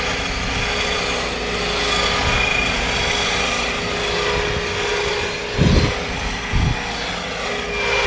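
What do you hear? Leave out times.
Scale RC MD 520 helicopter flying, its Aerosound module playing a steady turbine whine over the rotor noise; the sound sweeps as the model moves about.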